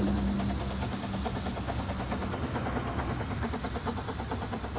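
Ffestiniog Railway narrow-gauge steam train running, a steady rumble with fine rapid clatter. A low steady hum fades out in the first couple of seconds.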